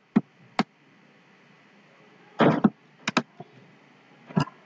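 Computer keyboard and mouse clicks: about eight short, sharp clicks in small groups as lines of code are selected and copied, with one louder, longer clatter a little past halfway.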